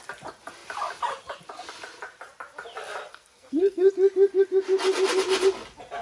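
Flock of free-range chickens clucking around scattered feed. About three and a half seconds in comes a loud, rapid run of evenly repeated pitched calls, about seven a second for some two seconds.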